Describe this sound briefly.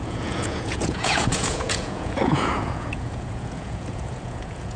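Airsoft electric rifles firing short full-auto bursts, each a quick rattle of shots. About a dozen bursts come at irregular intervals.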